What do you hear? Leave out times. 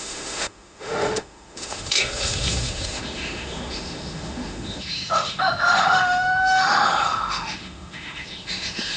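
Spring meadow ambience near farmyards.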